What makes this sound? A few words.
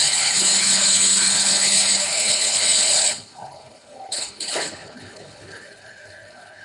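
bed motor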